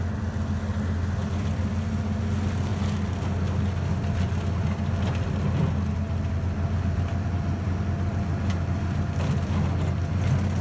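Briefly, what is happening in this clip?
Tractor engine running steadily under load, driving a rear-mounted forestry mulcher whose spinning rotor shreds brush and saplings, with scattered cracks of splintering wood.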